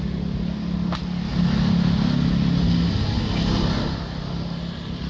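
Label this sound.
vehicle engine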